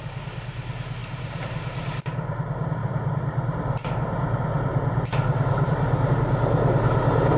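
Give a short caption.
Diesel locomotive of the Argo Wilis express approaching at speed, its engine rumble growing steadily louder.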